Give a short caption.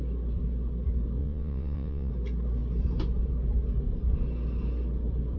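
Steady low rumble of background noise, with a few soft clicks and taps scattered through it.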